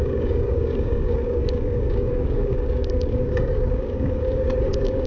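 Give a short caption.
A car driving: a steady low rumble of engine and road noise, with scattered small knocks and rattles.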